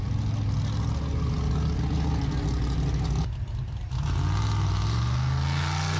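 Formula offroad buggy engine running hard at high revs on a dirt hill climb. After a short break about three and a half seconds in, an engine revs up and down repeatedly.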